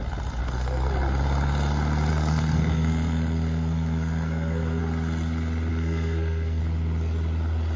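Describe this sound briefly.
Light single-engine floatplane at full power on its takeoff run, its propeller and engine running with a steady drone.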